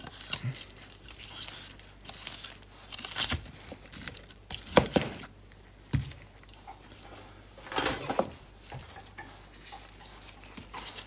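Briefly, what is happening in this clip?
A knife slicing through a crusted, rested tomahawk steak on a wooden chopping board: irregular cutting and scraping strokes with a few sharper knocks of the blade.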